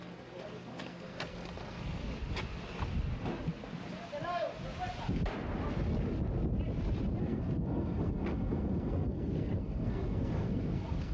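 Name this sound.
wind noise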